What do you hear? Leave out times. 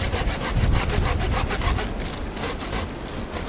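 Hand saw cutting across the top of a dead, standing tree stump in steady back-and-forth strokes, trimming it down to a flat top.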